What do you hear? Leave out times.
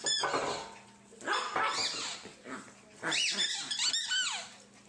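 Fox terrier puppy playing frantically with a toy.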